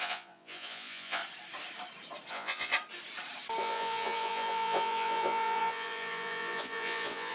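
Cordless impact driver hammering screws into pine boards in two short rattling bursts, the first at the start and the second about two seconds in.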